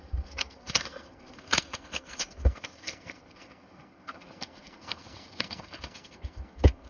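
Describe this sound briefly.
Tape being peeled off cardboard backing boards and clear plastic wrap, with irregular crackles, rustles and light taps as the packages are handled.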